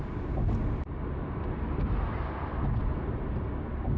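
Steady low rumble of road and engine noise inside a moving car's cabin, with a few soft low bumps.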